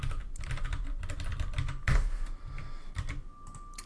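Typing on a computer keyboard: a run of quick keystrokes, with one louder key hit about halfway through.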